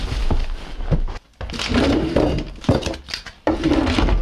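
Handling noises: a run of knocks and thumps, with a kitchen cabinet door under a counter pulled open near the end.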